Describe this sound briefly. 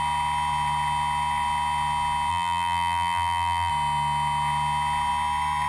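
Electric motors and propellers of an RC aircraft heard from the camera on board: a steady, high-pitched whine that swells and wavers slightly in pitch.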